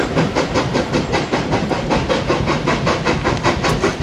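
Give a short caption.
LMS Stanier Black 5 4-6-0 steam locomotive working hard, its exhaust beating in a fast, even rhythm as its train of coaches passes.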